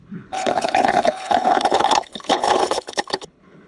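Loud rattling, clinking and knocking with a squeal mixed in as a wooden cabinet is forced through a tight doorway. It lasts about three seconds and stops suddenly.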